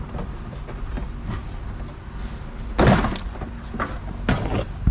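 Cordless impact wrench run in a few short bursts on a brake caliper's bolts, the longest and loudest about 3 seconds in, with metal clunks between them.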